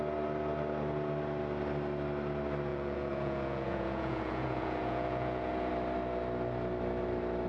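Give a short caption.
Arctic Cat Wildcat Trail side-by-side's engine running steadily as it drives up a mountain road.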